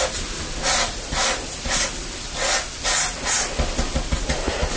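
Felt-tip marker drawing on paper: faint short scratchy strokes, about two a second, followed by a few soft low knocks near the end.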